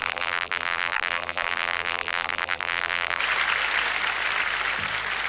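Live audience applauding.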